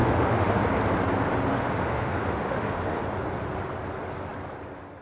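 River water rushing over stones: a steady wash that fades out gradually over about five seconds.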